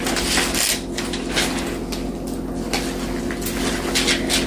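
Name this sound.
rustling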